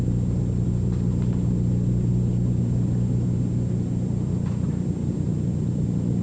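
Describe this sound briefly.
Steady low hum of room or machine noise, with a faint high-pitched whine above it.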